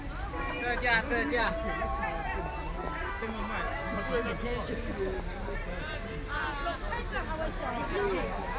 Ren Min Rd.Shanghai - walking in the Street
Roadside Market, Indoor market, Binaural recordings, Zoom H6+ Soundman OKM II